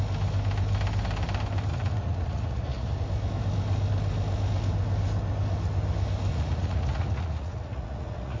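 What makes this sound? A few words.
ship engine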